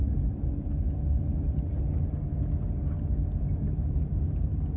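Jeep with a front snowplow blade driving on a snow-covered road, its engine and tyre noise heard from inside the cab as a steady low rumble.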